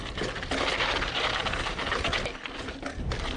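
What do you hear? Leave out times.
Specialized Pitch hardtail mountain bike riding down a loose dirt and rock trail: tyres crunching over dirt and stones, with many sharp clicks and knocks from the bike rattling over rough ground. Wind rumbles on the microphone throughout.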